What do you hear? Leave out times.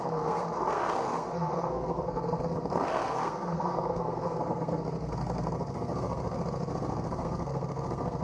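Buell 1125R's Rotax-built liquid-cooled V-twin running on the stand after an oil change.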